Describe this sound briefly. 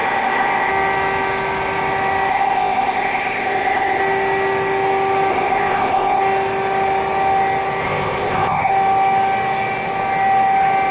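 Powered machinery running steadily: a continuous hum with a whine made of several steady tones.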